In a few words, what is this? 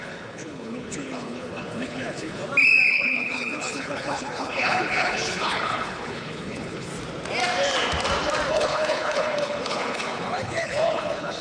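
buzzer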